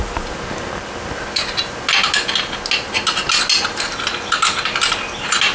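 Socket ratchet wrench clicking in short runs, starting about a second in, as the nuts joining the crankcase halves are run down.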